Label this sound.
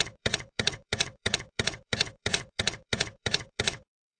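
typewriter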